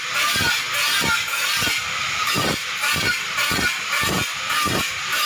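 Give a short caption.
Handheld electric glass edge grinder running along the edge of a glass sheet.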